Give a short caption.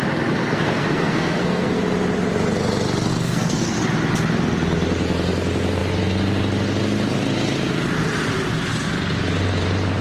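Scania 164 480 V8 diesel truck idling.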